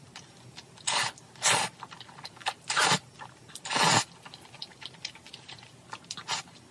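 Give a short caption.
Meal being set out and handled at a table: scattered light clicks and taps of containers and utensils.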